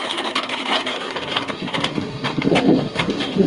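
Fifth-wheel RV's tyres rolling backwards up onto plastic Andersen curved levelers, with many small clicks and crackles as the load comes onto them. The sound swells around two and a half seconds in.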